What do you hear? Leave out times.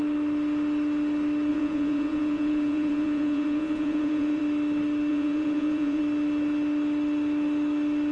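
Wet/dry shop vacuum running steadily with a constant whine, hooked to an air conditioner's condensate drain line to suck out a clog.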